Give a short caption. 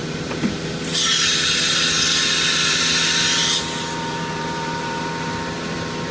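CNC router spindle running and carving MDF door panels, a steady machine hum made of several tones.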